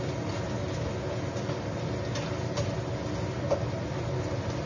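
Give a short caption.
Kitchen range hood exhaust fan running with a steady hum, with now and then a sharp clink of a cooking utensil against the wok.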